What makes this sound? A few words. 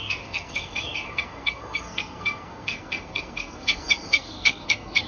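squirrel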